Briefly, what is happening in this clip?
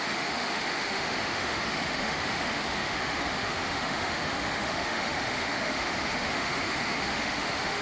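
Steady rushing roar of a large waterfall, river water cascading over rock ledges.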